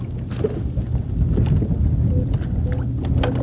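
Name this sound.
boat motor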